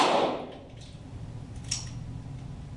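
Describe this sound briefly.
.22 rimfire Walther GSP target pistol fired in quick strings.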